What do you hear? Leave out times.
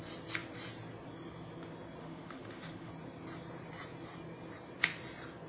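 Kitchen knife slicing a peeled raw potato into thick slices: irregular sharp clicks and crisp cuts.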